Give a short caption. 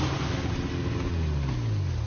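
Snowmobile engine whine sliding down in pitch and fading away as the machine skids off across the ice.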